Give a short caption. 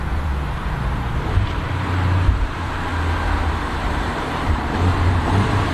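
Audi TT 8N's 1.8-litre turbocharged four-cylinder engine running as the car drives along.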